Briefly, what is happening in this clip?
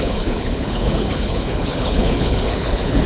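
Loaded coal train's cars rolling past at speed: a steady rumble and clatter of steel wheels on the rails.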